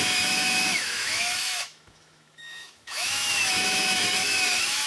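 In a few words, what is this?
drill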